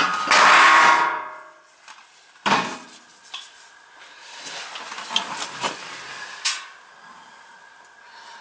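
Sheet-metal furnace access panel being handled and set aside: a loud scraping clatter about half a second in, then scattered metal knocks and clinks and a sharp click near the middle, over a faint steady whine.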